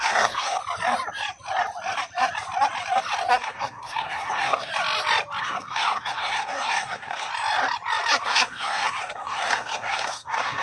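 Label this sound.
poultry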